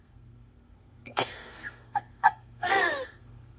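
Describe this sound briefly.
A person laughing: a quick run of giggles in rapid bursts.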